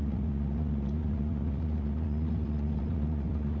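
Truck engine idling: a steady low hum that does not change.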